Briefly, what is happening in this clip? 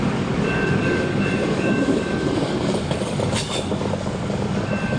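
Double-stack intermodal container train rolling steadily past: a loud, continuous rumble of wheels on rail with rapid clicking from wheels over the track.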